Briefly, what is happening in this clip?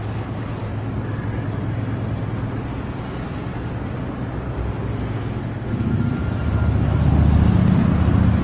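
Low, steady engine drone of a passing coastal cement carrier over a hiss of wind and water.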